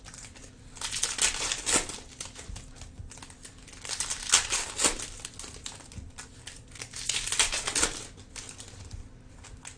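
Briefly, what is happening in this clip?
Foil wrappers of Panini Prizm football card packs crinkling and tearing as the packs are ripped open and the cards pulled out.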